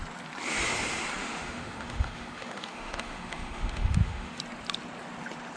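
Water splashing and trickling at the water's edge as a trout is released by hand, with a hiss of disturbed water about a second in and a few small clicks and a dull thump later.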